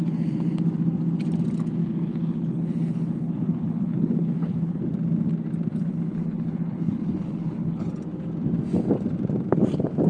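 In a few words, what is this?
boat engine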